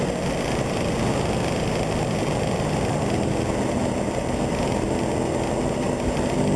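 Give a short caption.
V-twin motorcycle engine running at highway speed, heard from the bike itself, under heavy wind rush.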